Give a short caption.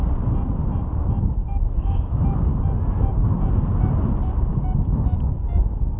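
Airflow buffeting the microphone of a pilot-mounted camera during a paraglider flight: a loud, steady rush with several brief stronger gusts.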